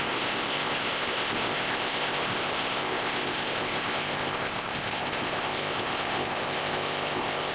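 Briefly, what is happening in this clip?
Heavy rain pelting a moving car's roof and windscreen, heard from inside the cabin as a steady, dense hiss.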